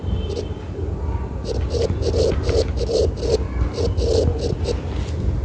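Stylus writing on a tablet screen: a quick run of about a dozen short scratching taps as letters are written by hand, starting a couple of seconds in, over a low steady hum.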